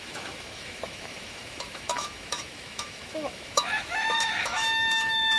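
Rooster crowing once: a long call beginning about three and a half seconds in, rising at the start, holding steady, then falling away. Under it runs a steady background hiss with scattered light taps.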